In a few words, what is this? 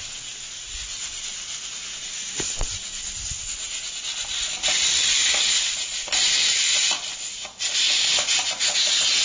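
pressure cooker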